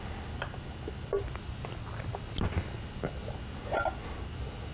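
Small flat-tip screwdriver prying at the rim of a polycarbonate spotlight lens, giving faint scattered clicks and a couple of short creaks as the pressure-sealed lens and its gasket are worked loose from the cast aluminium housing.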